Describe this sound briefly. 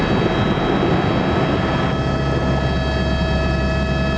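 Eurocopter AS350 B3 helicopter hover-taxiing low: a steady turbine whine made of several high tones over loud rotor and engine rumble.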